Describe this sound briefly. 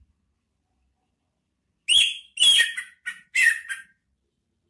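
Orange-headed thrush (anis merah) singing.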